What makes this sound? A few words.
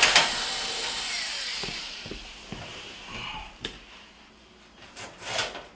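drill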